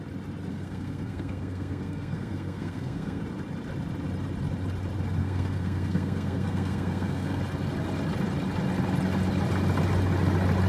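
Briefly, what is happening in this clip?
Tracked rice combine harvester's engine running steadily, a low drone that grows louder as the machine comes close.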